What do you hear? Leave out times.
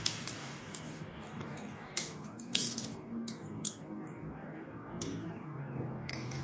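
Metal spoon and metal chopsticks clinking against a ceramic soup bowl as the soup is stirred.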